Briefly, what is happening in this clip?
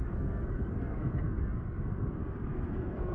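Wind buffeting the microphone of a rider moving on an electric bike: a steady low rush with no engine note.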